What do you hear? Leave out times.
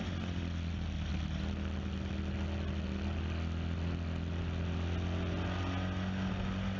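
Stock car's engine running hard at racing speed, heard from the car's own on-board camera, with a steady rush of wind and road noise. The engine note sags and climbs again a few times, as the driver lifts and gets back on the throttle.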